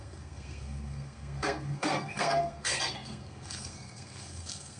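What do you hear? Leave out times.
A small metal tempering pan and wooden spatula knocking against the rim of a pressure cooker as the ghee tempering is scraped out: a few light clicks.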